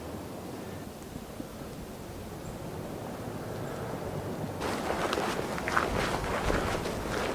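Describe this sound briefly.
Footsteps on dry leaf litter and gravel.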